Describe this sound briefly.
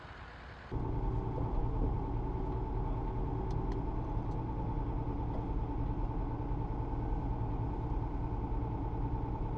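Tractor engine running steadily under ploughing load, heard from inside the cab as a loud, even low drone.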